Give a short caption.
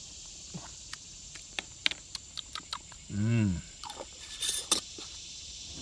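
Light clicks and clinks of a glass mason jar, its lid and a wooden spoon being handled at a table, over a steady high chorus of insects.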